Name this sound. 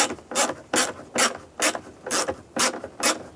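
ratchet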